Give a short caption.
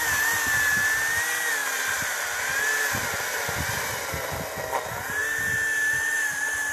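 Kobalt 40V brushless cordless electric chainsaw cutting into a downed oak log, its motor whine dipping in pitch now and then as the chain loads up in the wood.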